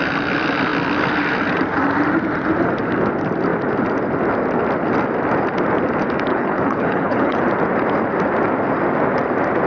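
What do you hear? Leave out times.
Bicycle rolling on a wet road in the rain: a steady hiss of tyres on wet pavement mixed with wind on the microphone.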